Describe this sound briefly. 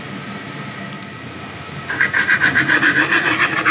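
Squeezed plastic glue bottle forcing white glue out through its nozzle onto cardboard.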